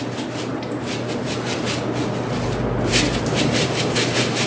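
Wet long-grain brown rice shaken in a mesh strainer to drain it: a rhythmic swishing rattle of about seven shakes a second, louder from a little past halfway.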